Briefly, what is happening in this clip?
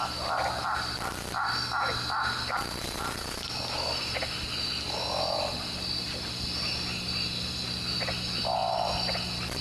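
Night rainforest chorus: a steady high insect trill.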